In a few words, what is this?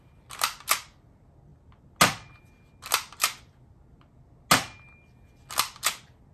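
airsoft pistol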